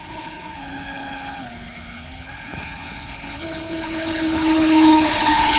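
Radio-controlled speedboat's motor running at speed: a steady pitched tone that drops in pitch as it eases off, then rises again about three and a half seconds in. It is loudest, with a hiss of spray, as the boat sweeps past close by around four and a half seconds in.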